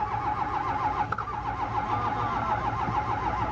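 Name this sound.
diesel engine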